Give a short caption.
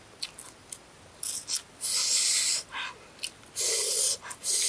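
Roasted eggs being peeled by hand: the shell crackles in short bursts with small sharp clicks between, alongside chewing.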